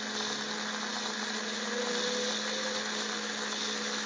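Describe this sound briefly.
Small CNC router milling an adaptive pocket in foam: the spindle runs with a steady hum and hiss.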